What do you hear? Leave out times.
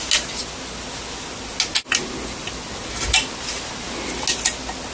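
Scattered light metallic clicks and taps as an UltiMAK top rail is handled and seated by hand on an AK's handguard.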